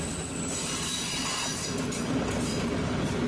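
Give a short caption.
MÁV M62 diesel locomotive and its train moving along the track: the steady drone of its two-stroke V12 diesel over wheel clatter on the rails.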